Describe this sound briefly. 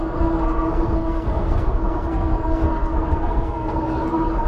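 Electric bike's drive motor whining at one steady pitch while cruising at a constant speed. Heavy wind rumble on the microphone and road noise run underneath it.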